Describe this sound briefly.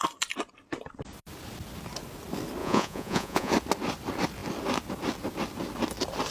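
Close-miked biting and chewing of shaved ice heavily coated in purple sweet potato powder: dense, irregular crunching, bite after bite.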